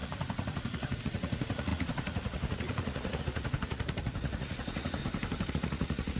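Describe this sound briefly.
Boeing CH-47 Chinook's tandem rotors chopping in rapid, even beats, with a thin high turbine whine over them, as the helicopter taxis backwards on its rear wheels with its nose raised.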